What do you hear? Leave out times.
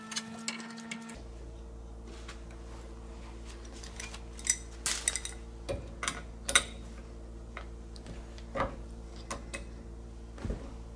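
Scattered light clicks and taps from handling a welded aluminum test coupon in a steel bench vise and fitting an adjustable wrench onto it to bend-test the weld.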